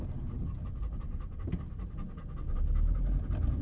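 Golden retriever panting quickly and steadily inside a moving car, with the low steady rumble of the car's engine and road noise underneath.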